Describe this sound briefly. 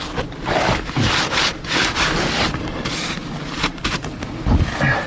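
Rustling and scraping of papery wasp-nest debris and crinkly foil-faced insulation being cleared by hand between attic rafters, in irregular bursts, with a few dull knocks.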